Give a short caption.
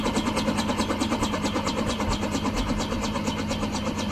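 Instrumental beat.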